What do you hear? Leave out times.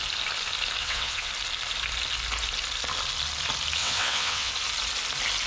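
Two whole fish frying in hot oil in a frying pan, a steady sizzle.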